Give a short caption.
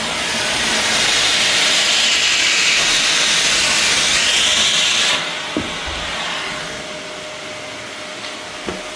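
Canister vacuum cleaner running.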